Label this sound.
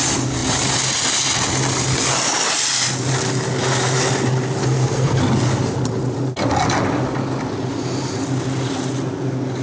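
skis on snow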